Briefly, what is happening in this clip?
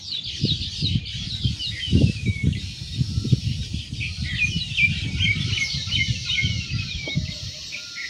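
Many small birds chirping steadily, with irregular low rumbles of wind on the microphone.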